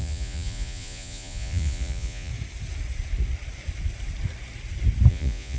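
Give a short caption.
Wind buffeting the microphone outdoors, a gusty low rumble throughout.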